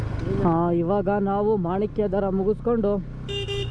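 A motorcycle engine runs steadily under a man's talking, and a short vehicle horn toot sounds near the end.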